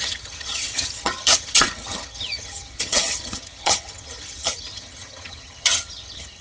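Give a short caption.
Two steel shovels digging and turning a pile of dry earth.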